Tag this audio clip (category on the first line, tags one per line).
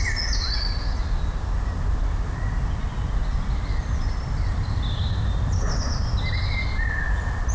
Soundscapes > Nature
natural-soundscape
soundscape
nature
raspberry-pi
meadow
alice-holt-forest
field-recording
phenological-recording